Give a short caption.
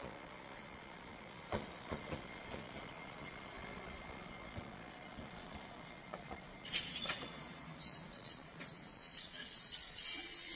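Kagoshima City Yutram low-floor tram rolling in over the rails with a few sharp clicks from the track.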